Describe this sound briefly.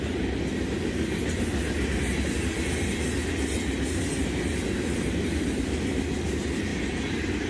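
A diesel-hauled freight train passing close by.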